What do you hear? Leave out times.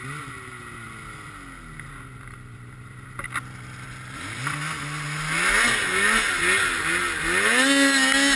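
Snowmobile engine running through deep powder.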